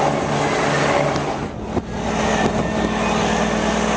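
Fire engine's engine running steadily, with an abrupt change in its sound about halfway through.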